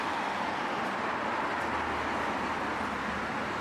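Street traffic: the steady road noise of cars driving past.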